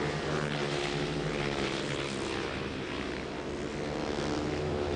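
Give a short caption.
Speedway motorcycles racing round the track: their 500cc single-cylinder methanol engines make a steady, slightly wavering drone.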